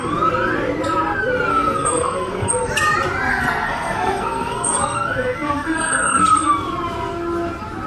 pendant le tournage de Signature
St Denis, Reunion, 8 August 2010